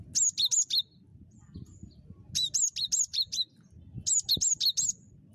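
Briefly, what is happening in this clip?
A cinereous tit (gelatik batu) singing vigorously.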